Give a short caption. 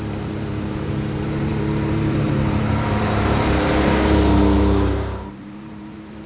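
Can-Am Maverick X3 Turbo RR side-by-side under way, heard from on board, its turbocharged three-cylinder engine holding a steady drone.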